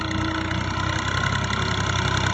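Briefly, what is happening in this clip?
Diesel tractor engine running steadily and growing louder.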